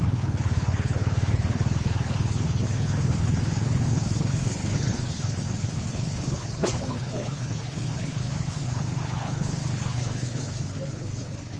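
A motor vehicle's engine running steadily with a low pulsing hum, fading in the second half. There is a sharp click about six and a half seconds in.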